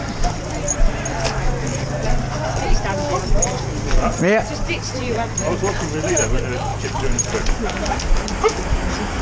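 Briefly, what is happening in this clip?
Several dogs barking, yipping and whining in short calls throughout, with indistinct voices.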